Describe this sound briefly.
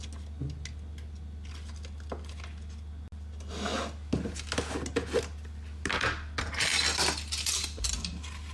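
Hands tearing open a paper cream carton, with scattered taps and knocks of containers on a kitchen counter.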